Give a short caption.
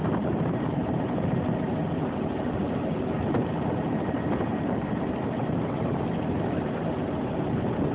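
Bell Jet Ranger helicopter in flight, heard from inside the cabin.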